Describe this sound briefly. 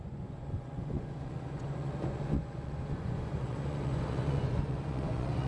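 John Deere 8130 tractor's six-cylinder diesel engine running steadily at idle.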